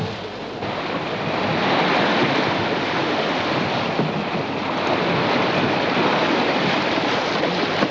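Wind and breaking sea around a yacht sailing in a gale: a steady rushing noise that swells about a second or two in, with wind buffeting the microphone.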